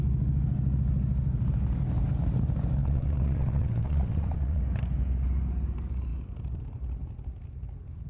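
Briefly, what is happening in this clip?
Low engine rumble of road vehicles passing nearby, with tyre hiss.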